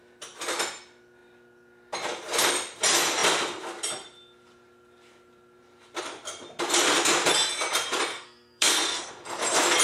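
Steel hand tools clanking and rattling against one another in four bursts, each leaving a short metallic ring.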